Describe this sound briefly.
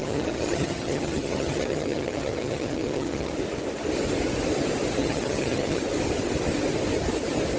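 Steady rushing noise of typhoon wind and rain, with the wind buffeting the microphone in uneven low rumbles.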